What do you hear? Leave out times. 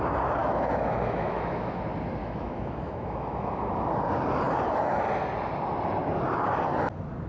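Motorway traffic passing close by: vehicles sweep past one after another in slow rising and falling whooshes over a steady road rumble. The sound changes abruptly several times.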